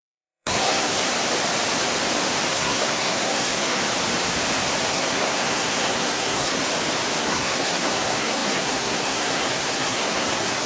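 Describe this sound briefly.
Steady rush of the Blyde River's water pouring through rock potholes and over small falls in the gorge.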